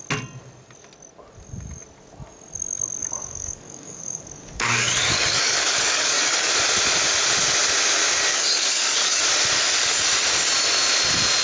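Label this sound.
circular saw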